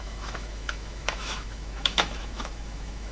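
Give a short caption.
Plastic CD jewel cases clicking and clacking against each other and the wooden tabletop as they are picked up and stacked: a run of irregular sharp clicks.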